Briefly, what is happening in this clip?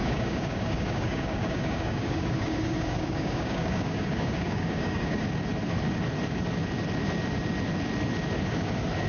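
Steady, unbroken drone of the survey aircraft's engine heard from on board, a low rumble with a constant hum and a faint high whine above it.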